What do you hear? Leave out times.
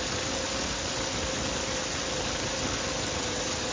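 Mini bike engine running while being ridden.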